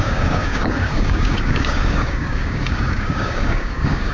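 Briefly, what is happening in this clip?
An electric mountain bike being ridden over a rough trail: wind buffeting on the helmet camera's microphone, tyre and frame rattle with many small knocks over the ground, and a faint motor whine that wavers in pitch.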